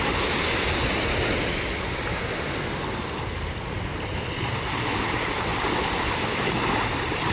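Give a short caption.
Small Chesapeake Bay waves lapping and washing up on a sandy beach.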